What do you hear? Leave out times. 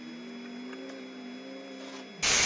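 A miter saw cutting through a thick aluminium bar.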